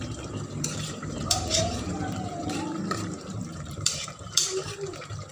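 Jaggery syrup and rice bubbling in an aluminium pressure cooker as it cooks down, with a metal spoon stirring and a few sharp clicks of the spoon against the pot.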